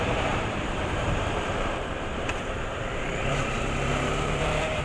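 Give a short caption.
Motorcycle being ridden at road speed: the engine running steadily under a dense rush of road and air noise.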